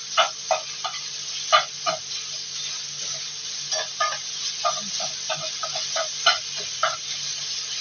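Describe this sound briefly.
Minced pork and chili paste sizzling in a non-stick frying pan, with a steady hiss, while a plastic slotted spatula stirs and scrapes through it in short, irregular strokes.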